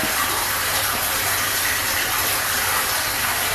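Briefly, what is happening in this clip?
Steady rush of water from an aquarium filter, with a low hum underneath.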